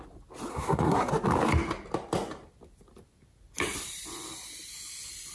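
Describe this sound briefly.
A rubber balloon being squeezed to push coloured slime out onto a bowl of slime. It makes a run of rough, wet squelching and rasping noises.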